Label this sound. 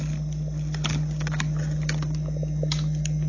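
handling noise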